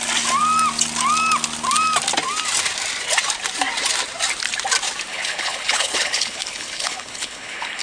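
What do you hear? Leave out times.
Wet sand and seawater being scooped and scraped by hand inside a metal can sunk in a tide flat: scattered clicks, scrapes and trickling while digging out a geoduck.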